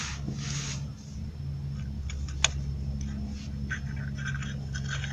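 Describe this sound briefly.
Hand ratchet clicking in quick runs as the 10 mm bolts of the balancer chain tensioner are run in, with a couple of sharper metal clicks.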